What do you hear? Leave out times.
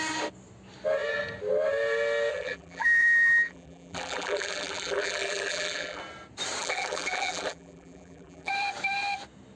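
A string of about fifteen separate train whistle and horn blasts, one after another with short gaps.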